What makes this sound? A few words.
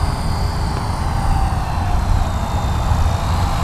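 RC helicopter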